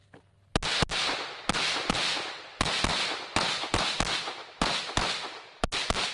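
Strings of rapid pistol shots from a SIG P320 in a Flux Raider chassis: after a few faint clicks, quick bursts of two to six shots with short pauses between them, each shot ringing out briefly.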